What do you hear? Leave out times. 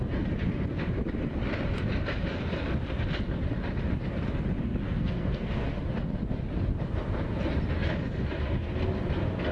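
Diesel engines of Bundeswehr M3 amphibious bridging vehicles running, a steady rumble as the vehicles drive down into the river and float off.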